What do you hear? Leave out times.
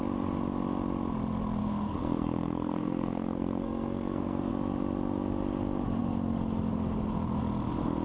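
Pit bike's small single-cylinder engine running under way, heard from the rider's own bike.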